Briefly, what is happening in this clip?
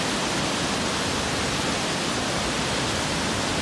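Kegon Falls and the rocky rapids below it: a steady, even rush of falling and tumbling water.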